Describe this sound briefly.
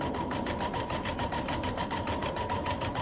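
Coal-fired 7½-inch-gauge live steam Long Island H-10 2-8-0 locomotive running along the track, a rapid, even mechanical ticking of its running gear and wheels on the rail.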